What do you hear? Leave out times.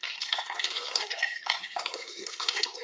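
A thin stream of water poured from a plastic water bottle into an open aluminium drink can, trickling and splashing unevenly throughout.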